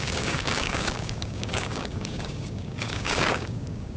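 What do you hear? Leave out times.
Plastic bag of flour tortillas crinkling as gloved hands pull the tortillas out of it: irregular rustles.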